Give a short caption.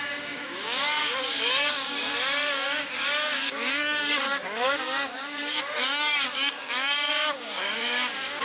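A pack of snocross racing snowmobiles running their two-stroke engines.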